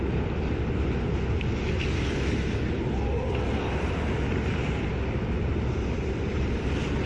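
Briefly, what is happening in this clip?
Steady rumbling noise of an indoor ice hockey rink during play, picked up by a small wide-angle camera's microphone, with a few faint knocks and distant voices.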